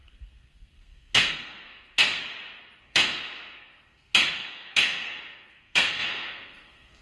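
A pistol fired nine times at a deliberate, uneven pace of roughly one shot a second, each sharp report trailing off in a reverberant echo from the enclosed range.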